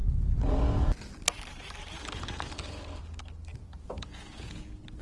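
Handling noise from a hand right at the camera: a low rumble with a brief voice sound in the first second, then one sharp click. Faint scattered ticks follow, and a faint steady hum comes in about four seconds in.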